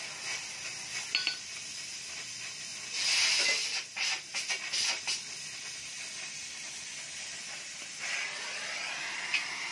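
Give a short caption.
Electric arc welding on a steel motorcycle muffler: a steady hiss and crackle.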